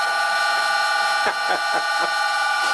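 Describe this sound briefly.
Old lathe spindle running at a steady speed, driving a drill bit into a nylon workpiece: a steady whine of several even tones.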